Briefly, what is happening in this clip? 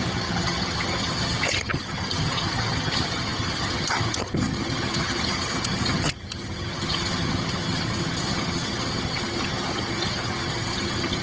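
Steady rain falling and dripping during a night thunderstorm.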